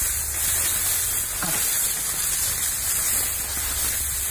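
Steady hiss of wind and rustling rice plants in a ripe paddy field, with a low rumble underneath.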